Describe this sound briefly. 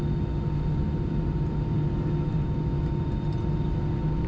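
Cabin noise of an Airbus A319 taxiing, heard from inside the cabin: the jet engines run at taxi idle as a steady rumble with a few constant hums and a thin high whine.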